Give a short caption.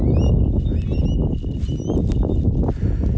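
Wind rumbling on the microphone in open country.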